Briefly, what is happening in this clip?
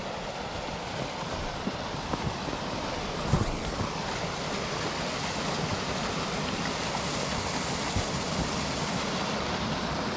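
Small mountain stream and waterfall rushing steadily in an even, continuous wash of water noise.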